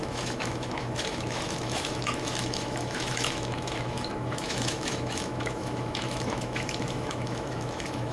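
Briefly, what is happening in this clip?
Close-miked eating sounds of braised short ribs being torn and chewed with plastic-gloved hands: small wet smacks and soft ticks over a steady low hum.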